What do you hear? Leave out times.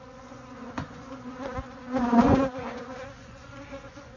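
Africanized honey bees buzzing steadily in the air around a worked hive.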